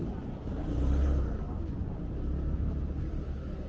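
Large motor scooter's engine pulling away close by: a low rumble that swells about a second in, then eases off.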